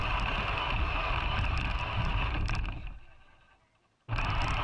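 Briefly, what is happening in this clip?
Battery-powered RC 4x4 truck's electric motor and drivetrain whining steadily as it drives through snow, heard close up from the truck itself.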